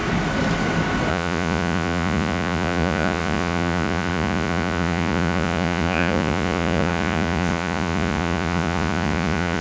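Steady drone of an idling vehicle engine, a constant low hum under an even wash of noise.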